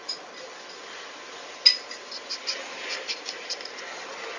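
Cotton swab scraping and ticking against the metal parts of a Singer 401 sewing machine's needle-bar mechanism while old grease is cleaned out: faint scratching with small clicks, the sharpest about two seconds in, then a quick run of them.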